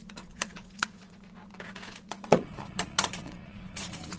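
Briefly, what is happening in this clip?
Hard plastic card holders clicking and tapping as they are opened and handled.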